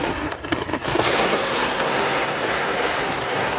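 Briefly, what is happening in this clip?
Whole corn kernels pouring from a feed bag into a 30-gallon plastic tote.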